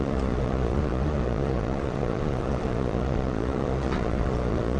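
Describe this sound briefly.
Cabin running noise of a Mercedes-Benz Citaro O530G articulated bus: a steady low diesel engine hum mixed with road noise, with a couple of faint clicks.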